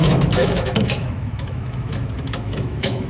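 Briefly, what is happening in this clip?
Ratchet strap buckle being worked by hand to tighten a tie-down strap.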